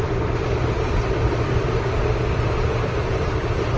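Steady low machine hum and rumble with a faint steady tone above it, unchanging throughout.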